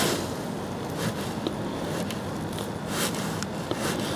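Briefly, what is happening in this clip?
Short rustling swishes over a faint steady hiss.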